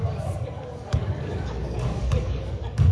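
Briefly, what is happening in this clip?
A basketball bouncing on a gym floor.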